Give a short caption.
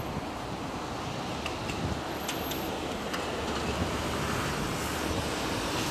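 Steady road traffic noise from cars, buses and trucks on a busy multi-lane road below, with some wind on the microphone.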